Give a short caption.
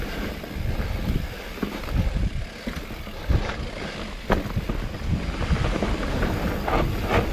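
Specialized Turbo Levo electric mountain bike riding down a rough dirt trail: tyres rolling over roots and rocks, with the bike rattling and knocking over each bump.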